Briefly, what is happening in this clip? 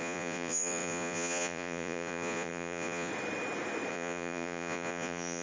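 Steady machinery noise of a nylon injection-moulding workshop.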